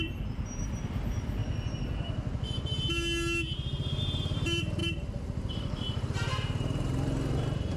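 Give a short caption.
Steady rumble of road traffic with five short vehicle horn honks.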